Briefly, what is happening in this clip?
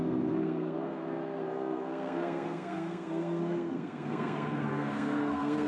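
Several Lada saloon race cars with four-cylinder petrol engines, revved hard and overlapping. Their pitch climbs and drops again and again with throttle and gear changes.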